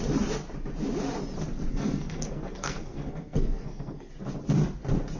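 Nylon straps being pulled tight through their buckles around a rolled, vacuum-compressed mattress, with its plastic storage bag crinkling. Irregular rustling broken by a few short rasps and knocks, the loudest about three-quarters of the way through.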